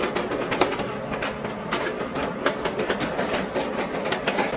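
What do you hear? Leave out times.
A pleated paper window shade being pushed up by hand, its folds crinkling and rustling with irregular crackles and clicks.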